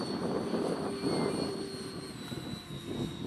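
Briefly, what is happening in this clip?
Electric ducted fan of a radio-controlled model jet whining in flight, its pitch stepping up and down as the throttle is changed, with wind buffeting the microphone.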